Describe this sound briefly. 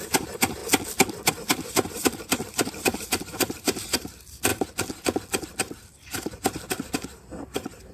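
Knife chopping vegetables on a cutting board.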